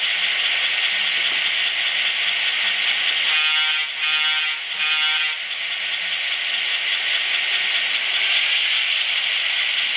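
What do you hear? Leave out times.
Sound decoder of an HO-scale EMD F7A model diesel locomotive playing its engine-idle sound through its small speaker, with a steady hiss over a wavering low rumble.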